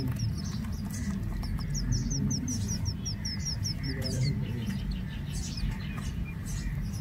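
Indian robin nestlings begging: faint, high-pitched cheeps, with a quick run of short falling notes in the first half.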